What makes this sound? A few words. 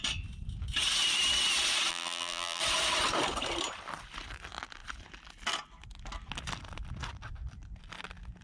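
ice auger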